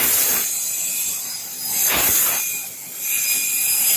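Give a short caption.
Fiber laser cutting machine cutting metal folding-door slats.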